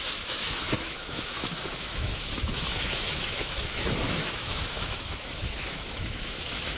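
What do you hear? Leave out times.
Mountain bike tyres rolling over a trail thickly covered in dry fallen leaves, a steady rustling crackle, with wind buffeting the microphone and scattered knocks as the bike rides over bumps.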